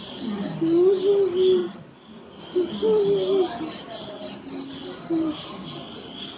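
High, steady insect chirping, about four chirps a second. Twice, around one and three seconds in, a person's brief wordless voice is louder than the chirping.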